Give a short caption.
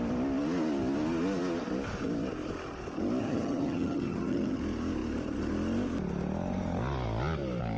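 Off-road vehicle engine running hard under a trail rider, its pitch rising and falling constantly with throttle and gear changes.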